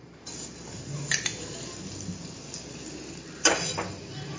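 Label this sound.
frying butter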